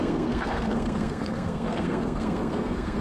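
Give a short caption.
Mountain bike riding over a dirt and gravel trail: knobby tyres rolling and crunching, with wind rumbling on the microphone.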